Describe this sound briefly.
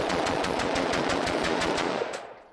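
Rapid gunfire from a Daniel Defense DD4 RIS III AR-15-style rifle.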